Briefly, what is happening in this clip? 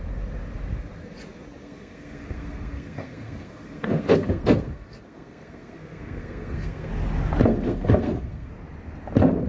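Cars driving over the wooden plank decking of a disused railway level crossing, the planks clattering (덜그덕) under the wheels in quick pairs of knocks several times over, with tyre and engine noise between. This clatter at every passing vehicle is the noise nearby residents complain of.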